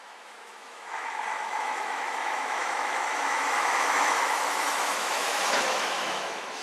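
Vintage coach driving past at close range. Its engine and drivetrain come up suddenly, grow louder as it approaches, then ease off as it goes by, with a brief knock as it draws level.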